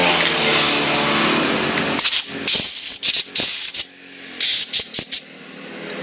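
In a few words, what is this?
aerosol spray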